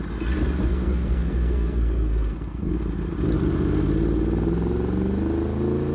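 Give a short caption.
Yamaha YZF-R1M's CP4 crossplane inline-four engine running as the bike is ridden.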